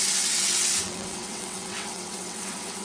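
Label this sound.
running water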